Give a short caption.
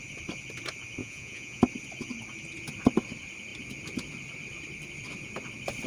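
A kitchen knife tapping and chopping on a wooden cutting board in short, sharp, irregular strokes while slicing mushrooms and dicing meat. A steady high-pitched trill carries on underneath.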